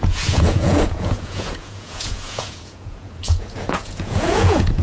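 Short bursts of scratchy rustling and scraping as a cat moves about right next to the microphone, loudest in the first second and again near the end.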